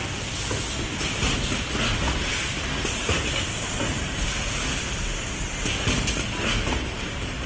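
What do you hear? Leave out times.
Automated rigid gift-box making machinery running steadily, with frequent irregular clacks and knocks from its moving parts and occasional short stretches of hiss.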